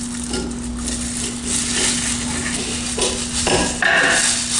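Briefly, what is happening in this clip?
Hands working a brake caliper over new pads and rotor: scattered short metal clinks and knocks, with the crinkle of disposable plastic gloves, over a steady low hum.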